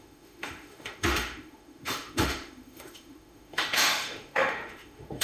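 Kitchen handling sounds: a run of separate knocks and thuds, about seven in all, some with a dull low thump, and a longer clatter about three and a half seconds in.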